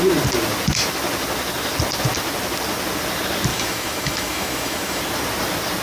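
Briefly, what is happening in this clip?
Computer keyboard keys tapped one at a time, in scattered single clicks and short runs.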